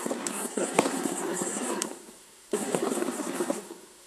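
Chalk writing on a blackboard: faint scratching and tapping strokes in two stretches, broken by a short pause in the middle.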